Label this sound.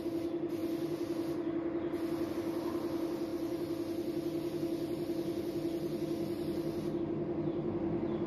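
spray gun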